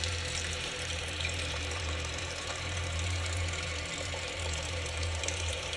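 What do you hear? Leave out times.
Electro-acoustic ambient soundscape: a steady low drone under a dense hiss scattered with fine crackles.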